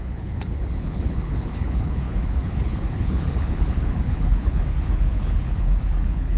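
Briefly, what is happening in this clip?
Outdoor street ambience: a low rumble of traffic that grows steadily louder.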